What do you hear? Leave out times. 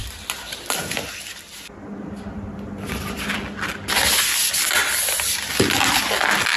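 Hands rubbing, squeezing and twisting inflated latex modelling balloons, giving long spells of dense rubbery squeaking and scraping.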